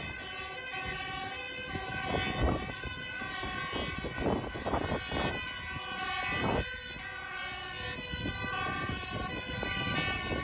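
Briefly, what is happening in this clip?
Wind buffeting the microphone over passing traffic.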